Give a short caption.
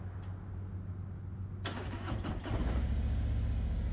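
Harley-Davidson touring motorcycle's V-twin engine running at idle.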